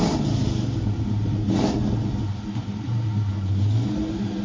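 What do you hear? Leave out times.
A classic Chevrolet C10 pickup's engine revving hard, its pitch rising and falling over and over as the truck does donuts.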